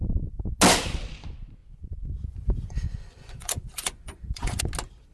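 A single rifle shot about half a second in, a loud crack that rings out briefly, fired at feral hogs, which then scatter. Wind rumbles on the microphone before it, and a few sharp clicks follow a few seconds later.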